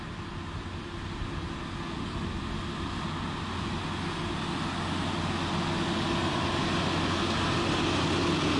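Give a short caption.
Engine of a heavy snow-clearing vehicle running with a steady low hum, growing steadily louder.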